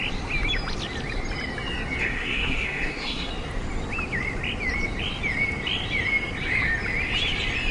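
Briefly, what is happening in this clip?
Many small birds chirping and twittering without pause.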